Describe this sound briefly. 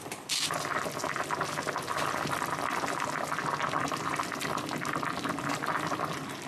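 Kitchen clatter: a few light knocks.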